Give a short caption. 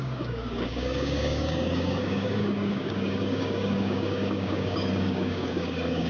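Caterpillar D6R XL bulldozer's diesel engine working hard.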